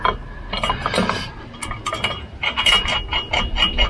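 Small metal clicks and clinks as a bolt is fitted by hand, then a hand ratchet wrench clicking in a quick even run, about five clicks a second, as the bolt is run down.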